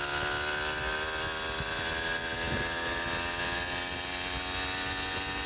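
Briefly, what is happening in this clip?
Small motorized bicycle engine running while riding, with wind noise.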